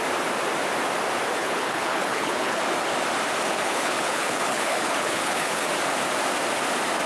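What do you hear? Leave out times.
The Rhine rushing through rocky rapids above the Rheinfall.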